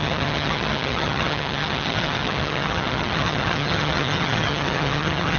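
Steady rush of a shallow river running over rocks. A short run of faint, quick high chirps comes about two-thirds of the way through.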